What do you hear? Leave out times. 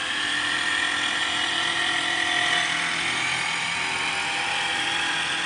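Wood copy lathe turning a baseball bat from a wooden blank.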